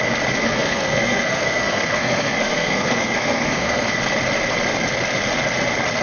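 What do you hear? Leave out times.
Milling machine with an end mill cutting a flat spot into an aluminum AR-15 lower receiver.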